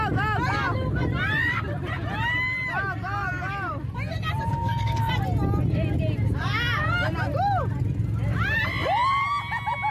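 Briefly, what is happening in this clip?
A group of women talking and laughing over one another, several voices overlapping, above a steady low rumble.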